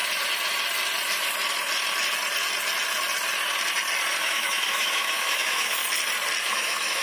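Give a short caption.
High-speed magnetic stirrer running steadily at about 2,500 rpm, its motor and spinning stir bar making a constant high whir while stirring a vortex in a beaker of water.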